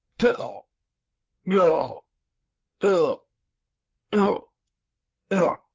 Grunts Various Male
Various male grunts, such as being hit, dying, getting hurt.
combat, hurt